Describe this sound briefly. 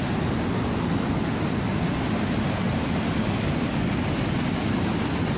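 Fast-flowing river rushing over rapids below a waterfall: a steady, unbroken rush of water.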